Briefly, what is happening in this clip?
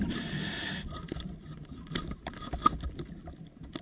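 Scuba diver breathing through a regulator underwater.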